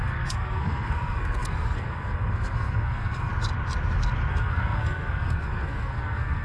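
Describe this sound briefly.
Light clicks and ticks of hands handling a plastic feed tube and zip tie in a car's engine bay, scattered all through, over a steady low rumble.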